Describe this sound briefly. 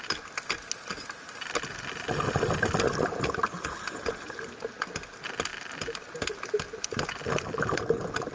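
Underwater sound picked up by a diver's camera: a steady crackle of scattered sharp clicks.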